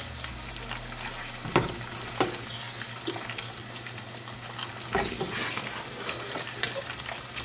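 Potato fries sizzling steadily in hot oil while they are scooped out with a strainer, with a few sharp knocks of the utensil against the pot.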